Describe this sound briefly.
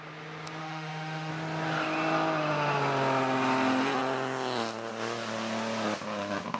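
Rally cars driven flat out past the roadside. Their engines rev high and drop back with each gear change, over and over, with many sharp cracks between the revs.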